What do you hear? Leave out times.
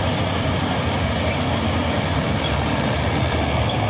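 Dasmesh 9100 combine harvester running close beside a tractor, a loud, steady mix of heavy engine rumble and machinery noise.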